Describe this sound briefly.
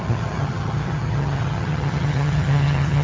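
Road traffic in falling snow.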